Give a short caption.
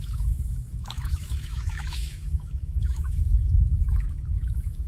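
Small waves lapping and washing up onto a sandy shore, swelling and fading several times over a steady low rumble.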